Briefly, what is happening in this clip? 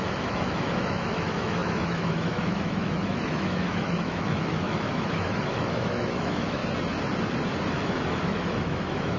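Dense, steady din of a great many motor scooter engines running together as a packed stream of scooters rides past.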